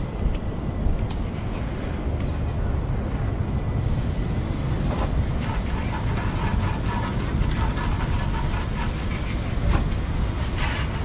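Garden hose spraying rinse water onto a yacht's mast, a hiss with fine crackle that starts about three and a half to four and a half seconds in, over a steady low rumble.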